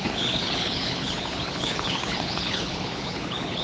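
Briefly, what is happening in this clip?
Many small birds chirping and twittering without a break.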